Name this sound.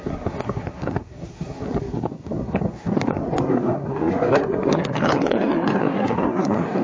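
wind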